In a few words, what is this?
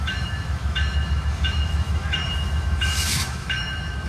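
freight train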